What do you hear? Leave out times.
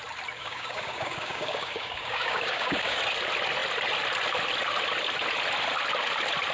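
Water trickling and sloshing as rice is washed by hand in a large aluminium basin, the cloudy rinse water pouring off over the rim, with scattered light clicks of hands and grains against the metal.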